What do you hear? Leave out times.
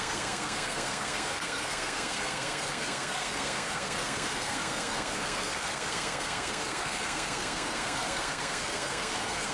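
Steady rain falling, an even hiss that holds without change.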